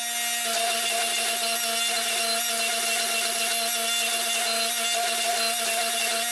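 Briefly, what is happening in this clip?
Hydraulic forging press's electric motor and pump running with a steady hum while a hot damascus billet is squeezed between its dies.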